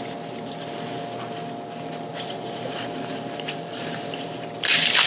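Paper napkin rustling as greasy hands are wiped in it: faint soft rustles at first, then a louder burst of crumpling about four and a half seconds in.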